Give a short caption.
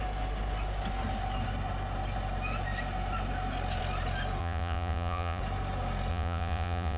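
Mini bulldozer engine running steadily, with a steady whine above its low hum and scattered faint high squeaks.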